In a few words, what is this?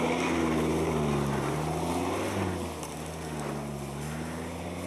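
SUV engine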